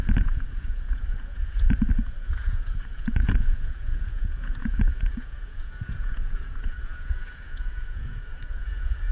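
Skis sliding and scraping over packed snow, with several sharp clacks about a second, one and a half, three and four and a half seconds in, over a steady low rumble of wind on the microphone.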